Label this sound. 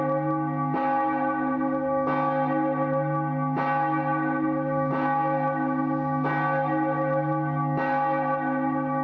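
church bell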